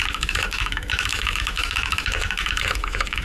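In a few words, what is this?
mechanical keyboard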